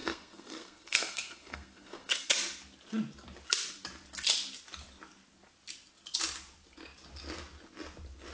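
Crisp crunching and crackling of a fried wonton being bitten and chewed close to the microphone, in irregular crunches.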